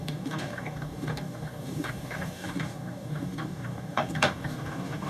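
1929 RCA transcription turntable running, its motor drive giving a steady mechanical hum with light ticking. The tonearm is lifted and the disc taken off the platter, with a few sharper handling clicks about three and a half seconds in.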